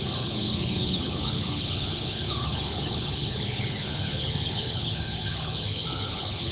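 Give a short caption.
A large crowd of baby chicks peeping all at once.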